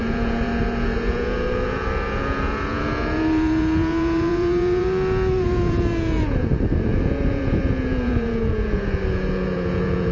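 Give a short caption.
A racing vehicle's engine lapping the circuit. Its note rises and falls in long sweeps as it accelerates and slows through the corners.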